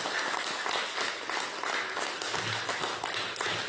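Audience applause, many hands clapping steadily.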